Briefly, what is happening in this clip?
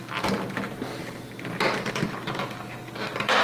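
Plastic wrapping of a Pokémon promo card crinkling and tearing as it is opened by hand.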